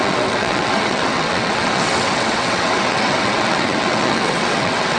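A 1965 PA-1 PATH subway train running through a tunnel, heard on board: a steady, even rushing noise of the car's wheels on the rails and its running gear.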